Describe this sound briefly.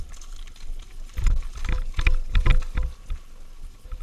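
Mountain bike rattling and clattering down a rocky trail, with many sharp knocks as the wheels hit stones. Heavy wind rumble buffets the helmet camera's microphone.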